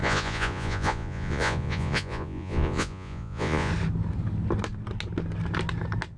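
Plastic and cardboard toy packaging crinkling and clicking as a small Littlest Pet Shop figure is worked free of it, with a short tearing rustle about three and a half seconds in. A steady low hum runs underneath.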